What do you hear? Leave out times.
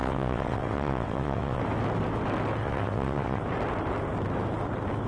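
Quad bike engine running at a steady pitch while riding along a gravel track, over a constant rushing noise from wind and tyres.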